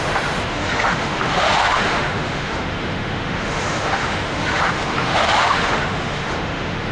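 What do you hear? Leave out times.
Ocean surf.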